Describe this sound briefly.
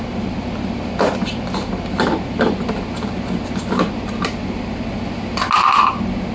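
Scattered plastic clicks and knocks as the wet/dry vacuum's motor head and pleated HEPA cartridge filter are handled.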